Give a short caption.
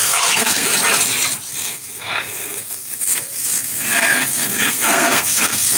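Water spraying from a pistol-grip garden hose nozzle onto a lawnmower and wet concrete: a hissing, splashing spray that comes and goes as the nozzle is squeezed and re-aimed.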